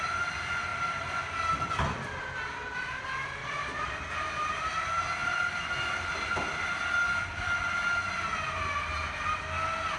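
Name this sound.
stair climber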